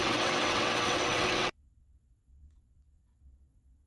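Countertop jug blender running, puréeing a thick avocado and chocolate protein mousse, with a steady motor noise that cuts off abruptly about one and a half seconds in.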